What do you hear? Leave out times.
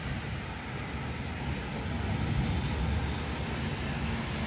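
Traffic on rain-wet city streets in a storm: a steady hiss of rain and tyres on wet road.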